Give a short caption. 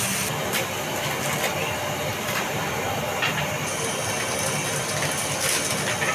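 Diced potatoes and cauliflower sizzling in oil in a large iron kadai, with a metal spatula scraping and clanking against the pan as they are stirred.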